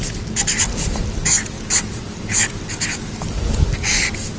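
Felt-tip marker writing on paper: faint, short scratchy strokes at uneven intervals.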